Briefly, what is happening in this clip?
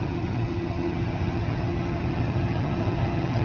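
Hino truck's diesel engine pulling steadily up a steep hill under load, a low steady drone that grows gradually louder as the truck approaches.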